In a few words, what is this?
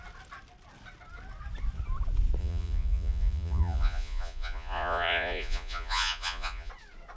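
chicken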